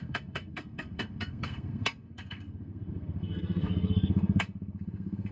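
Metal spatula chopping food on a large flat iron griddle: a fast, even run of metallic taps, about five a second, ending with one hard strike about two seconds in. After that a vehicle engine rumble builds and cuts off suddenly.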